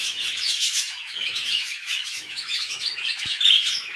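A flock of budgerigars chattering: continuous high-pitched chirps and warbles from many birds at once.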